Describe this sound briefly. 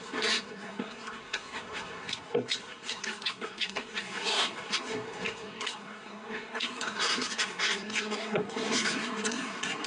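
Eating sounds: chewing and slurping rice and tofu skin from a bowl.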